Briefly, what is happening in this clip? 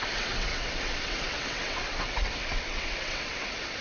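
Whitewater rapids rushing steadily around an inflatable kayak.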